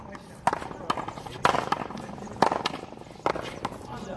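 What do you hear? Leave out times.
One-wall paddleball being hit: a series of sharp cracks at irregular intervals as the ball comes off solid paddles and the concrete wall, with short bits of players' voices between the hits.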